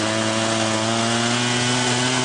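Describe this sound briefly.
Echo CS-670 two-stroke chainsaw cutting through a dead log at full throttle.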